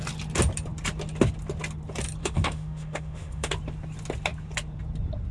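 A run of irregular sharp clicks and clatters of small hard objects being handled, over a steady low hum.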